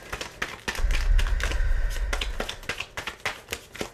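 A deck of tarot cards being shuffled by hand, a quick run of light clicks and taps of card against card. A low rumble sits under it for about a second and a half in the middle.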